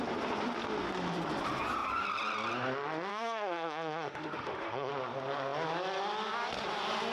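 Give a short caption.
Citroën DS3 WRC rally car's 1.6-litre turbocharged four-cylinder engine at full attack, its note climbing and dropping over and over as it accelerates, shifts and brakes through corners.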